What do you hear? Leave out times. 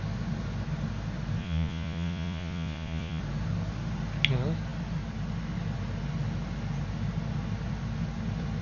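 Steady low rumble.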